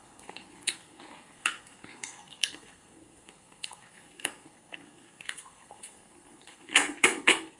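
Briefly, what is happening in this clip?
Close-up eating sounds: wet chewing and mouthing of a pepper-soup catfish head held in the hands.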